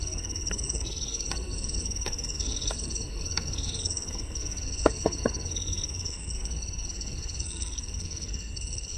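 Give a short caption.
Insects chirping without pause: a constant high trill with short trains of higher chirps repeating over it, above a low hum.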